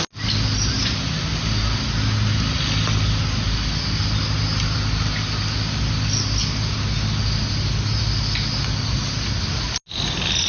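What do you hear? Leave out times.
Outdoor ambience of insects droning in steady high-pitched tones over a low rumble.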